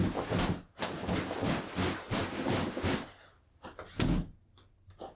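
A chair being handled and shifted: a run of rustling and knocking sounds, then one loud thump about four seconds in and a few light clicks.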